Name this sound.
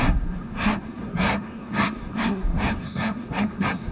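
honeybees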